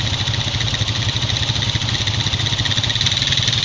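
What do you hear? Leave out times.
Honda Rancher 420 ATV's single-cylinder four-stroke engine running steadily at low speed while riding through shallow floodwater.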